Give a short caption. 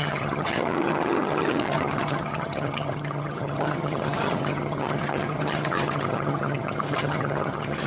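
Tomato-based chicken stew simmering and bubbling in a stainless steel wok, with a few sharp knocks and rustles as green beans and cabbage leaves go into the pan.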